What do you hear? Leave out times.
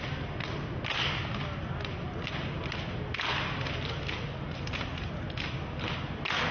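Sharp percussive slaps and thuds in an irregular pattern, some hits coming in quick clusters with a brief noisy tail, the kind made by hands slapping drumheads or bodies and feet striking stone paving.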